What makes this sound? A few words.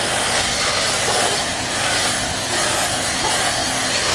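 lawn equipment engine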